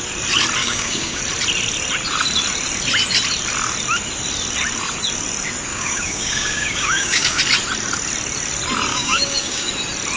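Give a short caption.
Small birds chirping and twittering over a steady, high-pitched insect drone like crickets.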